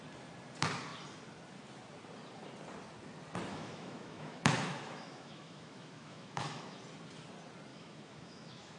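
Basketball bouncing on a concrete court, four separate bounces a second or two apart, the third the loudest, each ringing out briefly under the court's roof.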